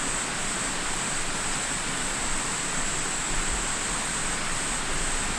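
Small rocky stream running over stones and little drops, a steady wash of water.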